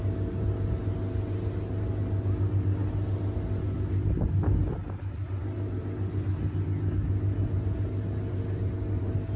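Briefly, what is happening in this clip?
Motorboat engine running steadily under way, a constant low drone.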